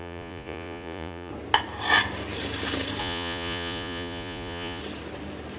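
A sharp metal clink of a knife against a nonstick pan about two seconds in, then a layered cheese sandwich sizzling as it sits in the hot pan, the sizzle slowly fading.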